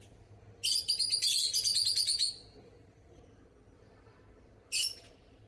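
Yellow Fischer's lovebird calling: a loud, rapid, high-pitched chattering run lasting under two seconds from about half a second in, then one short sharp call near the end.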